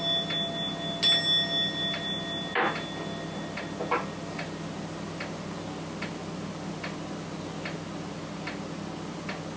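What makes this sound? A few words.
bowl bell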